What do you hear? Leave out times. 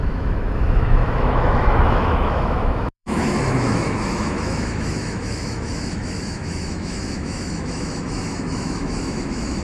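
Street ambience of road traffic.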